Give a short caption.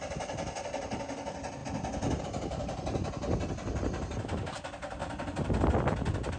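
Half-scale Case steam traction engine working under load as it tows a house, its exhaust chuffing in an uneven run of strong low pulses, with voices in the background.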